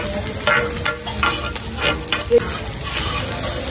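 Metal spatula scraping and clinking against a large flat griddle as egg fried rice is stirred and turned, in about six sharp, irregular strokes over a steady sizzle of frying.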